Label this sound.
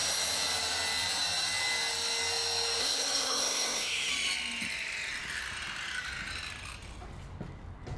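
power saw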